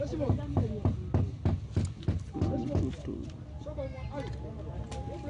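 A quick, even run of about nine sharp knocks, about three a second, for two to three seconds, then stopping; faint voices carry on behind.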